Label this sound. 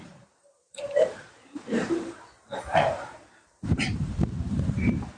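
human voice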